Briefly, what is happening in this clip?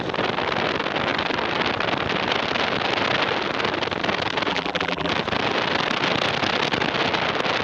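Steady rush of wind buffeting the microphone on a moving motorcycle, mixed with the motorcycle's engine and road noise.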